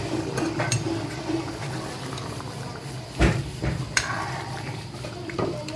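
Thick pea-and-paneer curry gravy bubbling in a metal kadai while a metal ladle stirs it, knocking and scraping against the pan several times. The loudest knock comes about three seconds in.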